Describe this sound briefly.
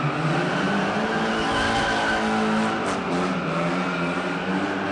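A car drifting on concrete: its tyres screech steadily while the engine revs up and falls back again and again.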